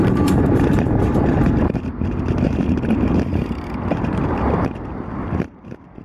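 Wind rushing over a bike-mounted camera's microphone, with road rumble, while riding. It drops off sharply about a second before the end and then cuts to silence.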